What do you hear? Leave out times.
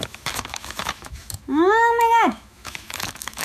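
Clear plastic packaging bag crinkling loudly as it is handled.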